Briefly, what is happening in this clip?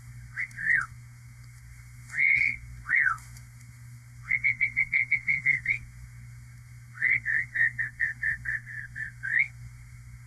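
A person whistling to coax a pet budgerigar to call.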